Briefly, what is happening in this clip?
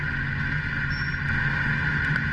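Modified race car's V8 engine running steadily at speed, heard loud and close from a camera mounted on the car.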